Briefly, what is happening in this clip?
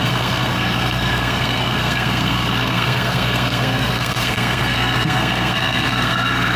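A steady low mechanical hum with a hiss over it.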